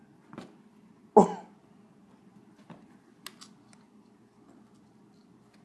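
A person coughs: a faint cough, then a loud one about a second in. A few faint clicks follow.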